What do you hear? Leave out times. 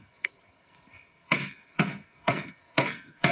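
Hammer driving a nail into a plywood panel. A few light taps set the nail.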